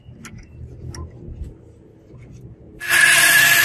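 A few light clicks of the steel scissor blade being handled against the vise, then about three seconds in a handheld rotary tool with a grinding stone starts up suddenly and runs at speed with a steady high whine.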